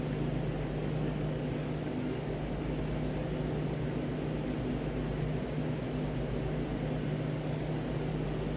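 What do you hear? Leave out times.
Steady machine hum of room equipment: one constant low drone under an even hiss, with no change in pitch or level.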